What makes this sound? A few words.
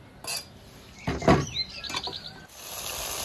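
frying food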